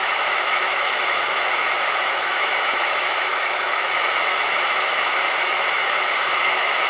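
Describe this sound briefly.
Steady hiss with faint steady high tones and no distinct events: background noise at the workbench.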